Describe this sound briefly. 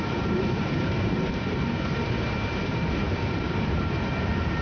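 Freight cars of a manifest train rolling past: a steady rumble of wheels on rail, with several steady high-pitched tones ringing over it.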